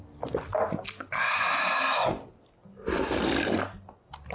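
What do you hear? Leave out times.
Slurping cold naengmyeon broth straight from the bowl: two long slurps.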